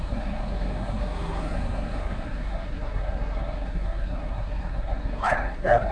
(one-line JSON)
{"title": "Fuxing Rd., Taitung - In the bus station", "date": "2014-01-16 10:26:00", "description": "In the bus station, Traffic Sound, Dialogue among the elderly, Dogs barking, Binaural recordings, Zoom H4n+ Soundman OKM II ( SoundMap2014016 -4)", "latitude": "22.75", "longitude": "121.15", "timezone": "Asia/Taipei"}